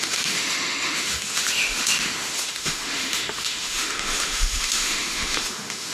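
Footsteps moving through forest undergrowth: scattered snaps and rustles of leaf litter and twigs underfoot. A short bird call comes about one and a half seconds in and another near the end.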